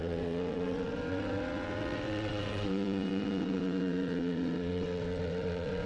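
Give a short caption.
Onboard sound of a Ducati V4 superbike ridden hard on a race track: the engine note climbs under acceleration and falls under braking several times, with sudden steps in pitch at the gear changes. Wind rush runs under the engine.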